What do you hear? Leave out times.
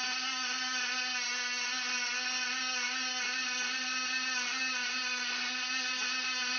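Robotic MIG welding arc on an aluminium radiator.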